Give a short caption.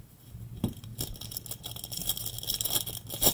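A stack of trading cards being flipped through in gloved hands.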